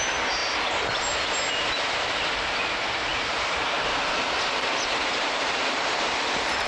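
Steady outdoor ambient noise, an even rushing hiss, with a few faint high chirps and one small click about a second in.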